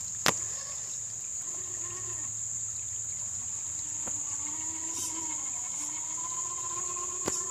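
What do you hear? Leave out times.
An RC crawler's electric motor whining as the truck drives, the pitch drifting slowly up and down with speed, over a steady high insect drone.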